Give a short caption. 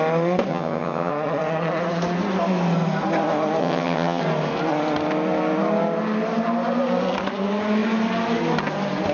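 Open-wheel single-seater racing cars at speed, several engines heard at once, their pitch rising and dropping repeatedly as the cars accelerate and back off through the corners.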